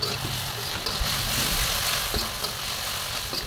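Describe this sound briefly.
Diced pork frying in oil and soy sauce in a wok, sizzling in waves that swell each time it is stirred. A metal spatula scrapes and clicks against the wok throughout.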